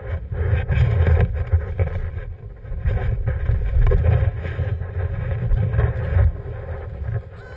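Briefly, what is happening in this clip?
Rushing air buffeting the camera's microphone as a tandem paraglider glides in to land, a low rumble that swells and fades in uneven gusts.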